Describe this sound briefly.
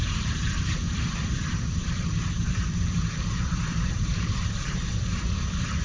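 Steady low rumble and hiss of a fishing kayak under way on calm water, with a faint steady high whine.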